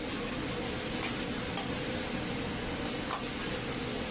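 Chicken pieces frying in butter in a pan on a gas range, with a steady sizzle. A metal ladle stirring them clinks against the pan about four times.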